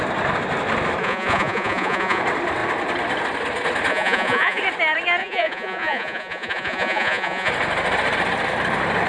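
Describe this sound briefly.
Tractor engine running as it works a sorghum field with a rear-mounted cutter.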